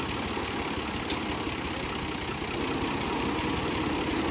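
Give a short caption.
Fiat 640 tractor's diesel engine running steadily.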